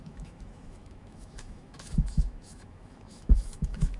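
Gloved hands handling trading cards in plastic sleeves and toploaders: soft plastic rustling and ticking, with a pair of light knocks about two seconds in and three more near the end.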